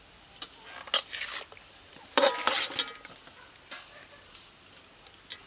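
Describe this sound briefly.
Scattered knocks and clicks of food pieces being packed into an aluminium cooking pot.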